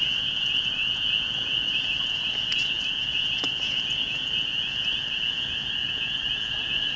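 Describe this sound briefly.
A dense, steady frog chorus of high trilling calls, with a weaker, lower-pitched chorus underneath.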